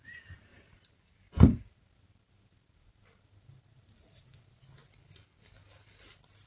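One sharp click a little under one and a half seconds in, then a few faint ticks, from handling small pearls and a metal head pin while making jewellery; otherwise near silence.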